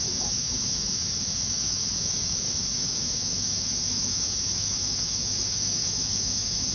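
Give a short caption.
Steady, high-pitched insect chorus droning without a break.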